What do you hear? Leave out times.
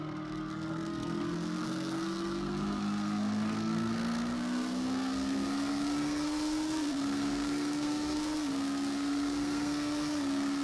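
Aprilia RSV4 V4 engine at track speed, heard from a bike-mounted camera. The revs fall and climb several times through braking, a leaned corner and acceleration.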